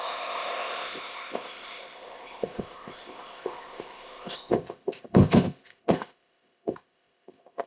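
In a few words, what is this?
heat gun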